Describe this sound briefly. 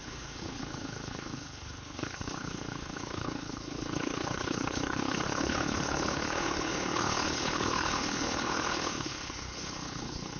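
Trail motorcycle engine running at low speed on a rough dirt track, its note rising and falling with the throttle, with a few short knocks and bursts of rushing noise.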